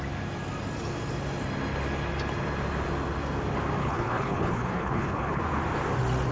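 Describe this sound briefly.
City street traffic: cars driving past in a steady wash of engine and tyre noise that slowly grows louder.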